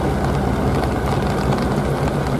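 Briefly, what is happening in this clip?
Tugboat's diesel engine running steadily as it cruises past, a low drone with an even beat.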